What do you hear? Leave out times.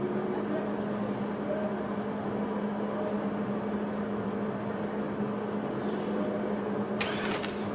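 A steady electrical hum from a Hobart Handler 140 wire-feed welder.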